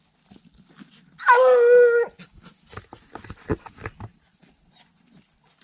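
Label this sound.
dog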